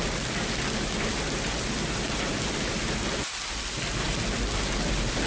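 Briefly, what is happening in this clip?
Steady rain, an even hiss with scattered faint drop ticks.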